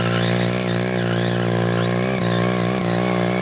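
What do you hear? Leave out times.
Ching Yee CY80 mini cultivator's small engine running under load while its eight rotary tines till soil. The engine note wavers up and down throughout.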